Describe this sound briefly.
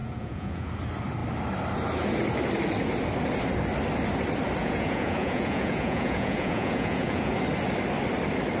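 A train passing close by, the wheels running over the rails.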